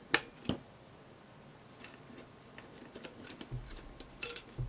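Small glass cartridge fuses being pressed into metal fuse clips on a dimmer pack's circuit board: two sharp clicks in the first second, then scattered faint ticks and light knocks, with another click about four and a half seconds in.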